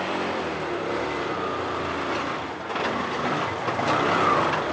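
A motor vehicle passing close by on a city street, its noise swelling to a peak about four seconds in.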